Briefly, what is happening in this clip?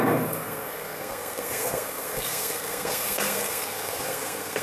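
Tomato purée and spice masala sizzling in a non-stick kadai while being stirred with a wooden spatula.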